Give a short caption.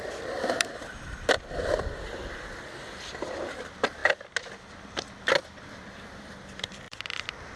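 Skateboard wheels rolling on concrete, a steady rumble that swells and fades as the board carves through the bowls. A dozen or so sharp clacks of the board and trucks on the concrete are spread through it.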